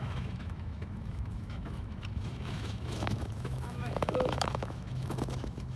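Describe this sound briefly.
Handling noise from a phone carried with its lens covered: rubbing and scattered knocks over a steady low hum.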